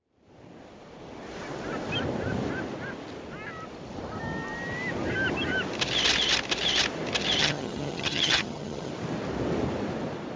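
Surf breaking on a shore, fading in at the start, with birds calling over it: short chirping calls, then a run of loud, harsh calls about six to eight and a half seconds in.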